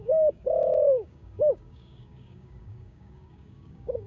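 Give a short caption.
Spotted dove cooing.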